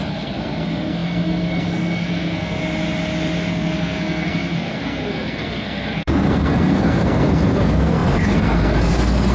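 Turntable-ladder fire truck's diesel engine running steadily, with a faint high steady whine over its hum. About six seconds in, the sound cuts abruptly to a louder, deeper engine rumble mixed with street noise.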